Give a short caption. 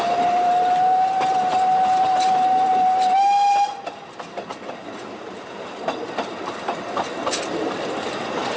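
Talyllyn Railway narrow-gauge train running, its wheels clicking over rail joints over a steady rumble.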